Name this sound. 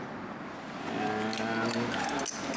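metal parts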